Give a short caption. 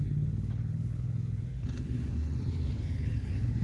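Motorcycles riding past one after another, engines pulling away with their pitch rising as they accelerate.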